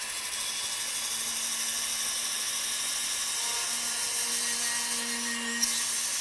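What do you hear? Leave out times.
High-speed rotary tool with a small ball cutter running with a steady high whine as it cuts small divots into a wooden rifle stock's tang area.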